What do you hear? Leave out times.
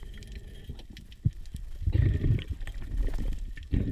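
Underwater sound picked up by a submerged camera: water rushing and bubbling unevenly, with scattered sharp clicks and knocks.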